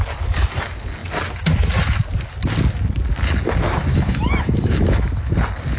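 Footsteps crunching on a gravel path over a low wind rumble on the microphone, with a short faint voice about two-thirds of the way through.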